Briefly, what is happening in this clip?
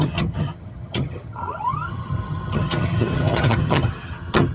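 A VHS video cassette recorder loading a tape and starting to play: a run of mechanical clicks and clunks over motor whirring.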